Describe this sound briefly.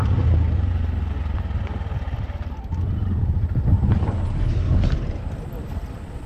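Auto-rickshaw engine running as it drives, heard from inside the open passenger cabin: a steady low drone under road and wind noise.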